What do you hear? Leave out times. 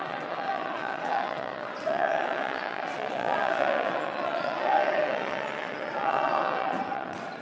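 Dodgeballs thrown and bouncing, with many sharp smacks on the gym floor and walls, echoing in a large hall. Indistinct shouting from players and onlookers runs underneath.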